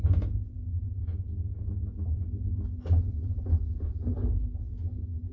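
Old traction elevator car travelling in its shaft: a steady low hum with irregular clicks and knocks, the sharpest about three seconds in.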